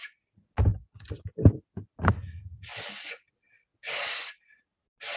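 A man blowing out short, forceful single breaths through the mouth, four in all with the last three about a second apart, as a breathing exercise for trumpet playing. A few sharp knocks and thumps come between the first and second breath.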